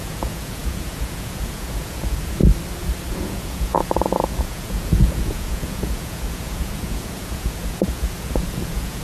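Stomach and intestines gurgling while digesting a steak meal: a low thump a couple of seconds in, a short bubbling gurgle about four seconds in followed by a lower one, and a sharp click near the end.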